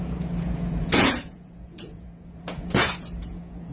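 BLK M4A1 gas blowback airsoft rifle fired twice in single shots, about two seconds apart, each a sharp gas pop; a faint click comes between them.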